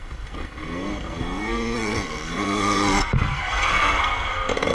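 Motocross dirt bike engine revving up and down as it rides, the pitch rising and falling over and over. A single sharp knock about three seconds in.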